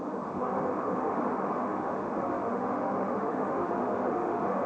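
Steady drone of a C-130 Hercules's turboprop engines running, a dull, even noise without breaks.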